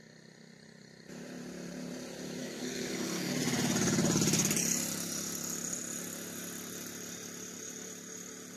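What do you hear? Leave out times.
A motor vehicle's engine passing along the road.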